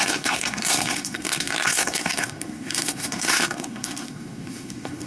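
Foil Pokémon booster pack wrapper crinkling as it is torn open: a dense run of sharp crackles that dies away about three and a half seconds in.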